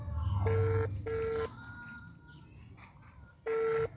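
Telephone ringback tone from a smartphone's loudspeaker: a double ring, two short tones close together, heard twice about three seconds apart. It is the sign that the outgoing call is ringing and has not yet been answered.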